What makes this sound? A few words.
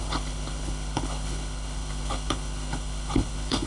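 screwdriver and tweezers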